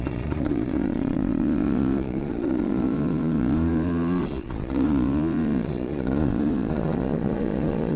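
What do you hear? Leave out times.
1972 Yamaha RT2 360's two-stroke single-cylinder engine running under way.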